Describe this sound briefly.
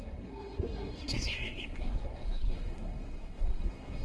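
Birds chirping in several short bursts of quick twittering calls and rapid trills, over a low rumble of background noise.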